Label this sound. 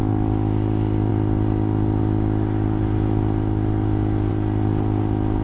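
motorcycle engine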